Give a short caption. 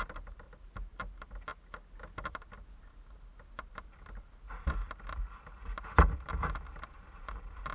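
Radio-controlled boat running on open water, heard from a camera on its deck: its motor whines in bursts, and water rushes and splashes against the hull.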